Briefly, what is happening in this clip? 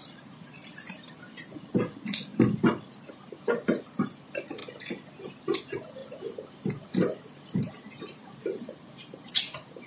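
Close-up chewing of fried catfish and rice eaten by hand, with irregular mouth clicks and smacks.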